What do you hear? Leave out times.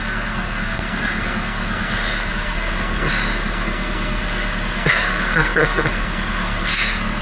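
Car engine idling steadily at the tailpipe, the exhaust carrying soap solution to blow bubbles.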